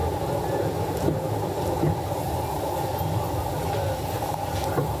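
Narrow-gauge steam train moving slowly out along the platform, heard from a carriage window: a steady rumble of the carriage on the rails with a few faint clicks.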